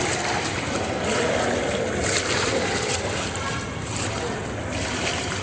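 Floodwater sloshing and splashing as people wade through a knee-deep flooded street, with a splash every second or so.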